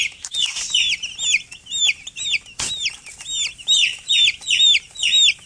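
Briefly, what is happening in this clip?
A flock of baby chicks peeping.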